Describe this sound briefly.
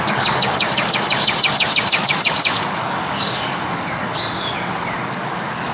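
Wild birds calling in the trees over a faint steady outdoor hiss.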